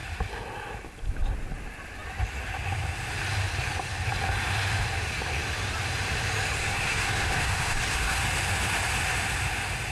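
Steady wind rushing and buffeting over the microphone of a camera carried on a paraglider in flight, with a low rumble under a hiss. A brief sharp click comes near the end.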